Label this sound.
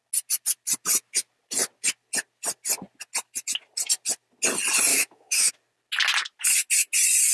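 spray paint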